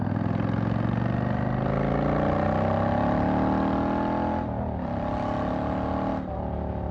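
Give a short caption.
Yamaha XVS 650 V-Star's air-cooled V-twin under way, its pitch rising as it accelerates.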